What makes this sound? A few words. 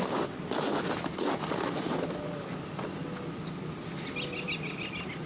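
footsteps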